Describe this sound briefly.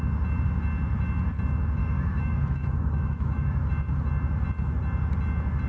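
Coaster commuter train's diesel locomotive running steadily.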